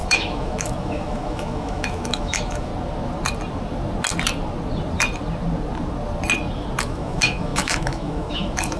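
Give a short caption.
Eurasian jay pecking at unshelled peanuts in a terracotta dish: irregular sharp clicks and taps of beak and peanut shells against the clay.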